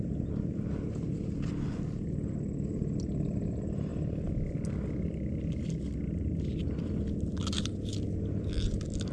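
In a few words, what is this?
boat engine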